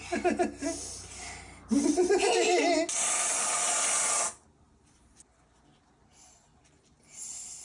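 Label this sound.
whipped cream can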